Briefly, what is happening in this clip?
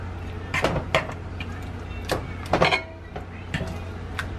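A metal fork clinking, knocking and scraping against a frying pan and pot as seasoned steaks are moved around, in scattered irregular strokes over a steady low hum.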